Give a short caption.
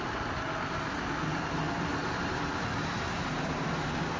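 Scania and Volvo articulated lorries driving past one after another, diesel engines running and tyres humming on the road.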